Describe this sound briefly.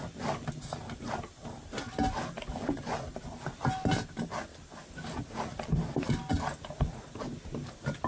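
Wood fire burning in a hearth with a low rumble and occasional crackles.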